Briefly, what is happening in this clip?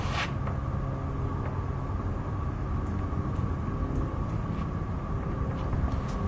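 Steady low room hum with a faint steady whine, and a few scattered light clicks and knocks of handling.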